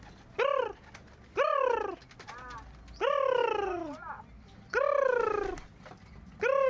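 An animal calling five times, a second or so apart. Each call is short and loud, rising and then falling in pitch.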